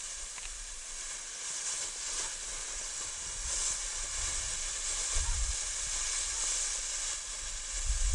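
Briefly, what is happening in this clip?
Black Cat Energizer fountain firework burning with a steady hiss of spraying sparks.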